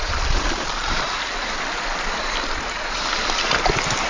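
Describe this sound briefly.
A mountain trout stream flowing and gurgling over rocks, low and clear.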